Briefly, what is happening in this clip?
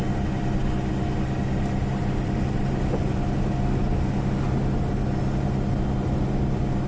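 Inside a moving MAN Lion's City A20 NL city bus: its diesel engine running steadily at cruise with a constant hum, over road and tyre rumble.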